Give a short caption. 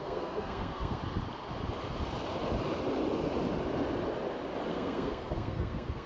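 Sea waves washing and splashing against a concrete seawall, with wind buffeting the microphone.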